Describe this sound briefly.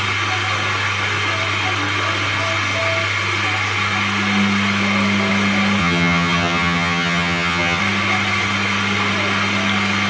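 Indesit front-loading washing machine tumbling a load of towels.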